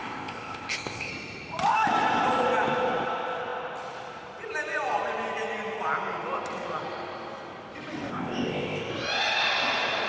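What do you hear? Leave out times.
Badminton players talking and calling out to each other, with a few sharp cracks of rackets hitting the shuttlecock scattered through.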